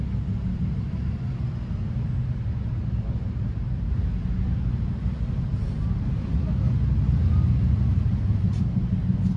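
Busy street ambience: a steady low rumble of city traffic, with indistinct voices of passers-by and a few light clicks near the end.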